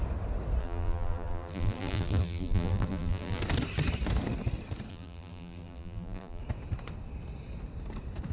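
Wind rumbling on the microphone. About one and a half to four seconds in, mountain bike tyres crunch and clatter over dirt and rock as riders roll through and land jumps; it is quieter after that.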